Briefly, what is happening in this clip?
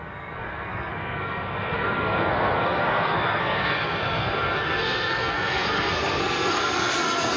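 Airbus A320 airliner on approach with gear down, its turbofan engines growing louder as it comes in low.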